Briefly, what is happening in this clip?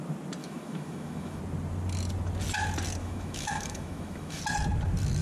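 Trials bike being ridden and hopped on concrete: a series of sharp knocks as the wheels land, some with a brief metallic ring, with the freewheel buzzing between them.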